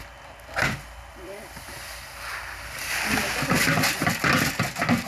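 Boiled paddy and its water tipped out of a large metal cooking pot onto a sheet, sloshing and pouring for about two seconds near the end, after a single sharp knock about half a second in.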